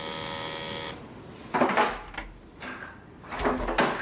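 An electric doorbell buzzes for about a second and a half and cuts off. It is followed by several clunks and knocks, like a door being unlocked and opened.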